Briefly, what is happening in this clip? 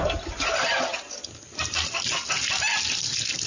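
Chickens clucking with repeated short calls.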